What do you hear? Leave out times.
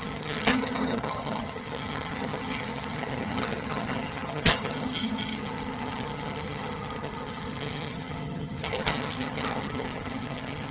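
Hyundai Robex 110-7 excavator's diesel engine running steadily while its bucket digs into broken rock.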